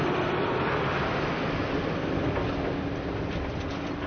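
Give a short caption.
Farm tractor pulling a large trailer drives past and away on a snowy road.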